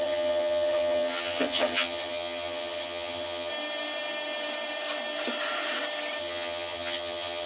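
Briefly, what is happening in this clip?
Hydraulic oil being poured from a jug through a funnel and hose into the skid steer's system: a faint, steady trickle of liquid.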